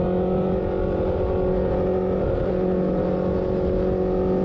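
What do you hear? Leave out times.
Yamaha motorcycle engine running at road speed.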